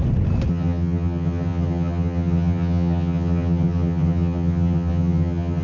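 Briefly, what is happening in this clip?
Steady low rumble of a heavy truck's engine and tyres, heard from inside the cab while cruising on a highway.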